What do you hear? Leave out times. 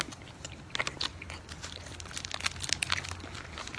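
Plastic wrapper of a beef meat stick crinkling and tearing open, and the stick being bitten and chewed.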